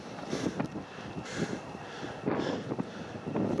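Wind gusting on the microphone in soft swells about once a second, with a scatter of small crackles and ticks, in light rain.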